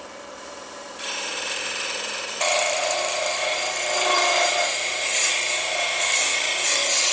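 Wood lathe running with a steady hum. About a second in, a turning chisel starts to touch the spinning wooden blank. From about two and a half seconds in it cuts steadily into the wood with a loud scraping noise, with a brief break just before the end.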